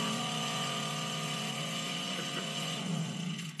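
Electric air compressor running with a steady hum. About three seconds in its pitch falls as it winds down, and it stops just before the end.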